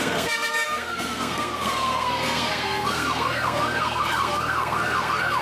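Emergency vehicle siren sounding a slow wail that falls away, then switching about three seconds in to a fast yelp that sweeps up and down several times a second.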